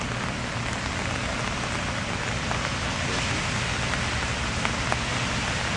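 Steady rain falling, an even hiss with a few faint separate ticks of drops around the middle and near the end.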